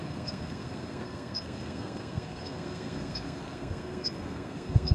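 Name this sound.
animal chirp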